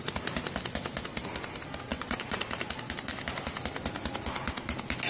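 Dried oregano being sprinkled over a pizza: a quick, irregular run of light ticks and crackles, many a second.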